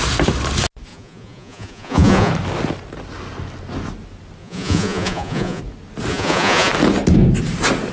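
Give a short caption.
Hands squeezing and kneading fluffy slime.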